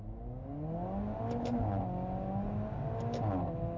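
Alfa Romeo 4C's turbocharged 1750 four-cylinder, fitted with a sports downpipe and Titan exhaust and a remapped engine and gearbox, accelerating hard, heard from the cabin. The engine note climbs in pitch, drops with a short sharp crack at an upshift about one and a half seconds in, climbs again, and shifts once more with a crack about three seconds later.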